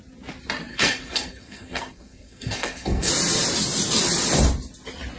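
A few light clinks of a knife and fork being set down on a plate, the sharpest about half a second in, followed by a steady hiss lasting about a second and a half.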